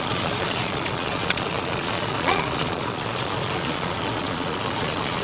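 Sea water rushing and trickling steadily around a fishing net being hauled in alongside a boat, with a faint click about one and a half seconds in.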